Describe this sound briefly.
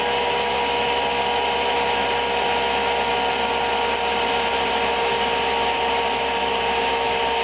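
Chinese diesel air heater running, its blower fan giving a steady whine that slowly sinks in pitch as the fan winds down from about 4250 to 3800 rpm while the heater throttles back its fuel.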